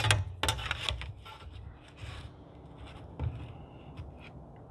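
Wooden moulding strips and a steel rule being shifted and set down on a wooden workbench: a few knocks and clicks, the heaviest near the start, and a brief pencil scratch of a marking line about two seconds in.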